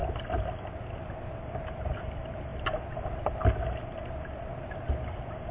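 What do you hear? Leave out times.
Water splashing and lapping against a kayak hull as it is paddled, with scattered knocks and a steady faint hum underneath.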